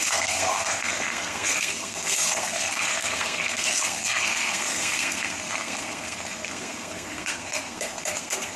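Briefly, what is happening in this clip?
Sliced potatoes and egg frying in oil in a pan.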